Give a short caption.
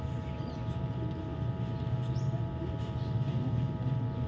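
Outdoor schoolyard ambience.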